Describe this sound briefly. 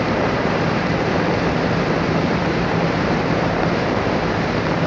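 Steady wind and road rush on the microphone of a motorcycle riding at speed, with a faint hum from the BMW F800GS's parallel-twin engine underneath.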